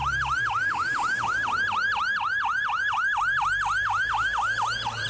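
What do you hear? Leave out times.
Emergency vehicle sirens of a police escort and ambulance running with lights and sirens.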